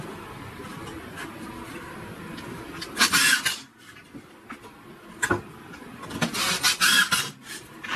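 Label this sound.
hand tool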